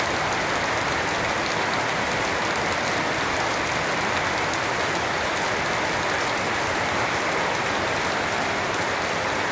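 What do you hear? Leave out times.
Steady heavy rain falling on trees and garden plants: a dense, even hiss without a break.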